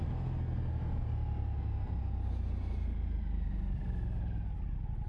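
Ducati Diavel V4's 1158 cc V4 engine running steadily as the motorcycle rides along, its note shifting slightly about three and a half to four and a half seconds in.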